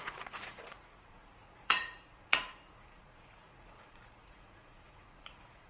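Metal spoon stirring a minced pork and shrimp stuffing in a glass mixing bowl: a short rustling scrape at the start, then two sharp ringing clinks of metal against glass about half a second apart, then soft scraping.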